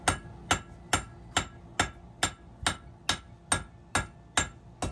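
Blacksmith's hand hammer striking hot steel on an anvil in a steady rhythm of about two blows a second, each blow leaving a short metallic ring. This is the drawing out of a horseshoe into a knife blade.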